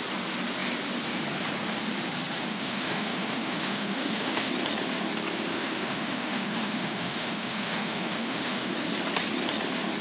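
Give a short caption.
Night-time insect chorus of crickets: steady high trilling at several pitches at once, the lowest one pulsing very rapidly, with a few faint clicks.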